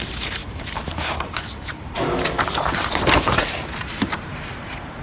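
Paper and cardboard being handled: rustling with light clicks and taps, busiest from about one and a half to three and a half seconds in.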